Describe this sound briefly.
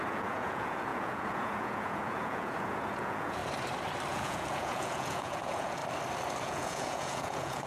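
Steady engine or machinery rumble with a hiss.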